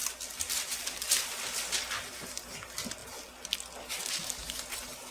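Bible pages rustling as they are turned, in short scattered rustles and soft ticks over a steady low hum.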